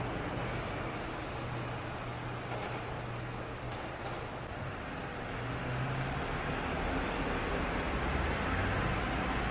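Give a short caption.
City street traffic with diesel bus and other vehicle engines running.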